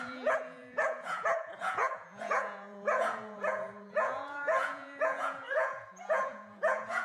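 A dog barking and yipping in quick repeated calls, about two a second, each call bending up or down in pitch. Underneath is a steady low tone that holds a pitch for a second or two, then steps to another.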